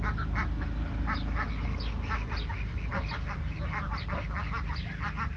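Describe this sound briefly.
Flock of domestic ducks quacking, many short calls coming thick and fast and overlapping, over a steady low rumble.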